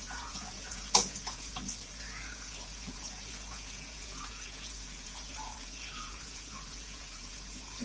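Meat and onions sautéing in soy sauce in a frying pan, a steady sizzle, while a wooden spatula stirs and scrapes through them. There is one sharp tap of the spatula against the pan just under a second in.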